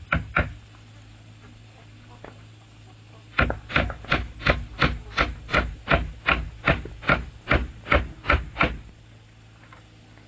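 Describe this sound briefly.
Sharp, repeated strikes of a hand tool.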